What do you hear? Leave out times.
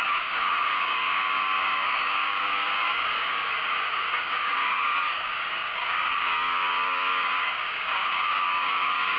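Yamaha DT 125 R two-stroke single-cylinder engine with a Doma Racing aftermarket exhaust, accelerating hard through the gears: the pitch climbs again and again, dropping back at each upshift.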